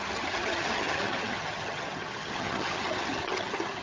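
Steady rushing background noise with a single sharp click about three and a half seconds in.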